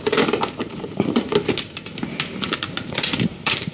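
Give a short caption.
A steel bandsaw blade being twisted and folded into a coil by hand and foot.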